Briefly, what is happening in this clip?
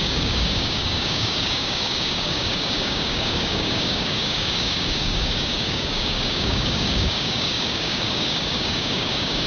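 Loud, steady rush of class 4 creek whitewater running at about 500 cfs, unbroken and without distinct splashes.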